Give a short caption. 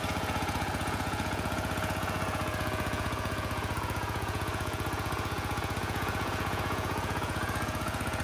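VST Shakti 130 DI power tiller's single-cylinder diesel engine running steadily with an even pulsing beat.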